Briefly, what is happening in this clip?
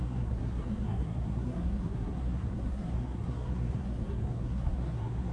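Semi-truck's diesel engine and tyre noise at a steady highway cruise: a constant low drone with a steady hum that does not change.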